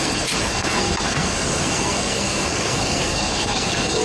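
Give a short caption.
A rooster crowing several times over a faint steady background, with a few sharp clicks and knocks in between.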